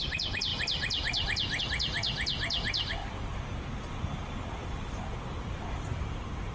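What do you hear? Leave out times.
Little spiderhunters calling: a few scattered high chirps.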